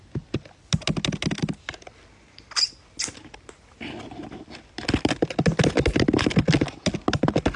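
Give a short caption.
Fast typing on a phone held close to the microphone: rapid runs of tapping clicks in several bursts with short pauses between them.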